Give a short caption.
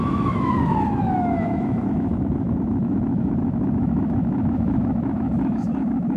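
Ambient sound-collage passage of a mashup album track.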